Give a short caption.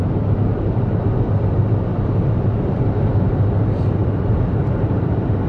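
Steady road and engine noise inside a car's cabin at highway speed, a continuous drone with a low hum underneath.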